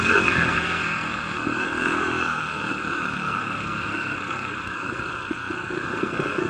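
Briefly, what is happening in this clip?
Dirt bike engine running on a rough trail.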